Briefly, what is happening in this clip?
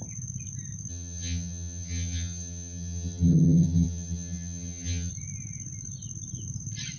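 A steady, high-pitched insect drone from crickets or similar insects, with birds chirping and calling on and off over it and a low rumble underneath.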